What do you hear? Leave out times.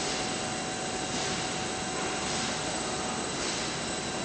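Steel-coil slitting line running.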